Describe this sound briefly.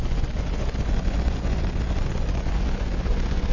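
Very loud bass from twenty-four 12-inch Rockford Fosgate T2 subwoofers playing deep, steady bass notes, so loud that the recording distorts into a noisy rumble.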